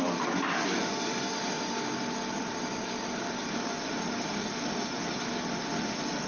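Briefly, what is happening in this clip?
Steady whirring hum of a Monark Ergomedic 839E cycle ergometer being pedalled hard at a maximal workload, blended with the hum of running lab equipment.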